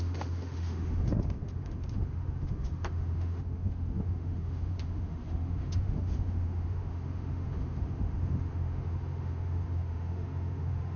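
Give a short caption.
A steady low engine hum, with scattered clicks and knocks from handling the fish and tackle.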